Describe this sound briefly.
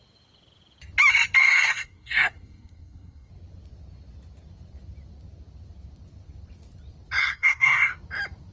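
Red junglefowl rooster crowing, four short crows in all.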